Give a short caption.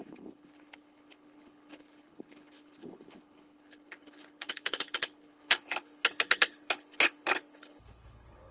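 Wood lathe spinning a large, unbalanced, bark-covered birch log.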